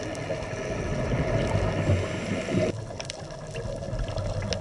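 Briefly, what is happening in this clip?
Underwater sound of a scuba diver breathing through a regulator.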